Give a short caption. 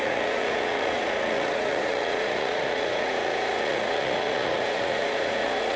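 Makita XPH14 cordless hammer drill in hammer mode on speed 2, boring a large masonry bit into a concrete block. It runs steadily under load with an even pitch.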